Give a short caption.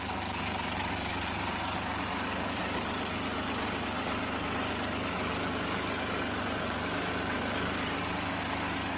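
Triumph Legend TT motorcycle's three-cylinder engine running at a steady idle.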